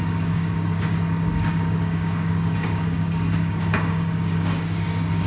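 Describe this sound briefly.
Microwave oven running with a steady hum.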